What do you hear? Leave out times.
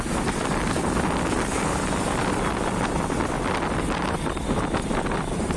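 Wind buffeting the microphone of a moving motorcycle over its running engine and road noise, loud and steady throughout.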